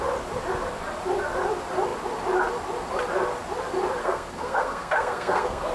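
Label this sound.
dog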